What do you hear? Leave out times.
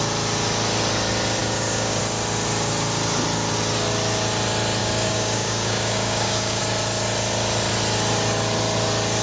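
Steady hiss of compressed air and atomised paint from a gravity-feed spray gun held open through continuous passes, over a constant low hum.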